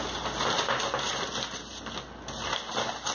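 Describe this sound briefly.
Newspaper wrapping crinkling and rustling in irregular crackles as hands unfold and pull the sheets away from around books.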